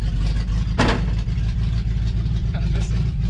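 AMC 290 V8 engine running steadily at idle, a low rumble heard from inside the car's cabin. A brief clatter cuts across it about a second in.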